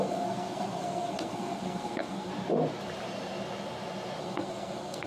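Steady restaurant room noise with a fan-like hum, broken by a handful of sharp clinks and knocks. The loudest knock comes about two and a half seconds in.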